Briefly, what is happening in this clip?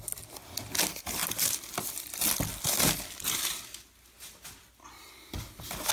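Clear plastic shrink-wrap being slit and pulled off a cardboard blaster box of trading cards, crinkling and tearing in a run of sharp crackles.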